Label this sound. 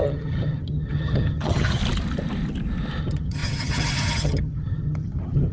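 wind, kayak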